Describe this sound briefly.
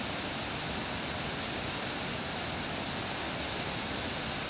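Water pouring over a dam spillway and churning down onto the rocks below: a steady rushing.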